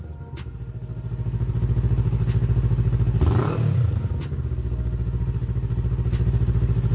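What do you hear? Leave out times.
Kawasaki Ninja 400 parallel-twin engine through a Yoshimura Alpha slip-on exhaust, idling steadily.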